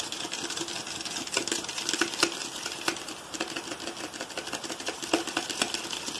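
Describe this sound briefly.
Fast fingertip and fingernail tapping and scratching on crinkly plastic close to the microphone: a dense, even stream of small clicks.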